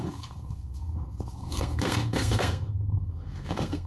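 A deck of tarot cards being shuffled by hand: soft rustling of the cards, with a louder run of quick card clicks about two seconds in.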